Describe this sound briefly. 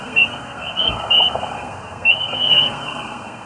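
Night chorus of crickets and frogs.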